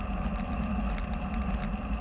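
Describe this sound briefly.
Steady wind rumble and tyre noise from a road bicycle riding at speed, picked up by a camera mounted under the saddle, with a faint steady hum of a few tones above it.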